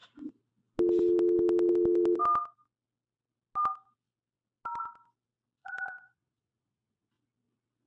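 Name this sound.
telephone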